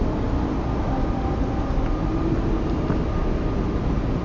cologne, main station, train arriving
recorded june 6, 2008. - project: "hasenbrot - a private sound diary"
Cologne, Germany